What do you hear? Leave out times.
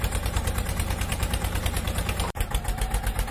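Tractor-style engine sound.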